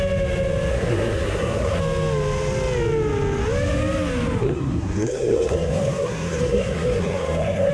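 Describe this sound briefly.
Four brushless motors of an FPV racing quadcopter (T-Motor F40 Pro II 1600kv spinning 6-inch props), heard from a camera on the craft, whining with a pitch that rises and falls with the throttle.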